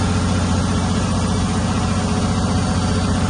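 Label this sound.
boat engine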